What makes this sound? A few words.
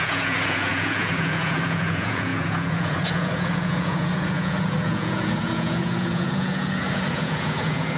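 truck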